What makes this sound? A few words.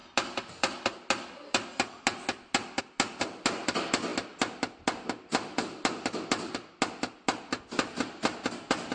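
hammer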